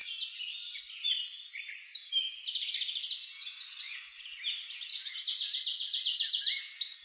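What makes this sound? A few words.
birds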